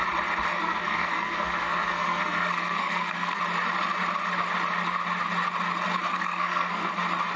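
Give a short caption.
Small boat's motor running steadily under way across open water: a constant low hum with a higher whine over it and no break.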